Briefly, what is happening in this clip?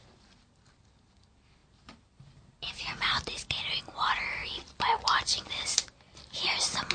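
Close whispering comes in several bursts with quiet stretches between them, over the sticky sounds of a lump of pink slime being squeezed and poked by hand.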